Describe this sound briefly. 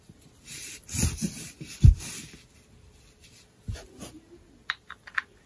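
Small tabletop handling sounds while a gold-testing acid bottle is used.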